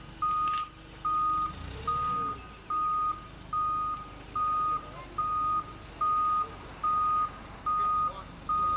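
Forklift reversing alarm beeping steadily, one high single-tone beep a little under every second, over the forklift's engine running as it backs up.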